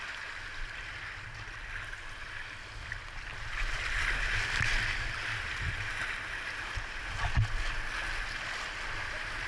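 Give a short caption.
Whitewater rapids rushing steadily around a kayak, heard from a camera mounted on the boat, with several sharp splashes as waves break over the bow.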